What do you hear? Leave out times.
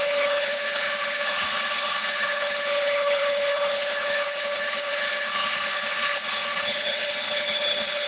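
Dremel rotary tool on a flex shaft with a diamond burr, grinding the petals of a stone flower. A steady high motor whine over a gritty grinding hiss.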